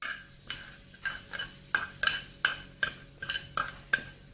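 Metal spoon scraping and tapping against a small pan, about a dozen short ringing clinks at two to three a second, as a hot tempering of ghee, cashews and curry leaves is scraped out of the pan. The clinking starts abruptly just after the start.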